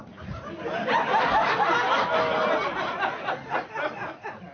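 Comedy club audience laughing, swelling about a second in and dying down over the last couple of seconds.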